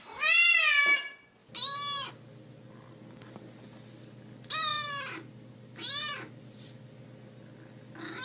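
A cat meowing five times, the loudest and longest about half a second in. Shorter kitten meows follow at intervals of one to three seconds, over a steady low hum that starts about one and a half seconds in.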